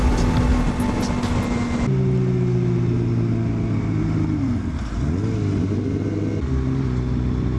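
Wind rushing over the helmet microphone at highway speed with clicks and the motorcycle's engine underneath. About one and a half seconds in it changes abruptly to the clear, steady note of the Yamaha FZ8's inline-four engine, which dips in pitch and climbs back about four and a half seconds in, then settles a little lower.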